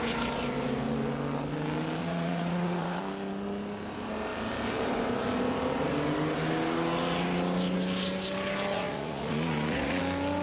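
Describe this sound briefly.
A procession of vintage race cars accelerating past one after another, loud open engines rising in pitch through the gears and dropping back at each shift, with several cars often heard at once.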